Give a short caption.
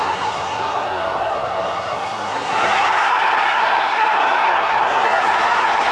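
Field-level ambience of a football match in an empty stadium.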